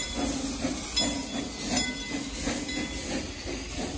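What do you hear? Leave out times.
Steam locomotive No. 504 sounds two short blasts on its steam whistle, the signal to move forward.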